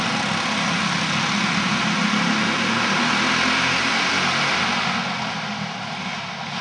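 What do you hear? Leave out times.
Several racing kart engines running together in a dense, overlapping buzz.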